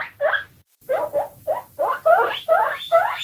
Squeaking Guinea Pigs
Squeaking sounds of guinea pigs
guinea, pig, pigs, sound, squeak, squeaking, squeal, squealing